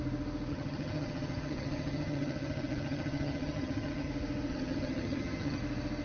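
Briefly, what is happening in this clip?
Scania R truck's diesel engine idling steadily.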